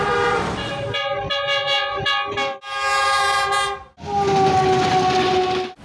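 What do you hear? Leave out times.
Diesel locomotive horns sounding in several blasts cut together, between stretches of the rumble of passing trains.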